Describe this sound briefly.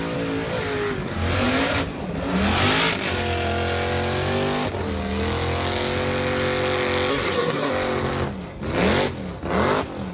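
Supercharged Holden Commodore engine revving hard through a burnout, its pitch rising and falling again and again with short breaks between revs as the rear tyres spin.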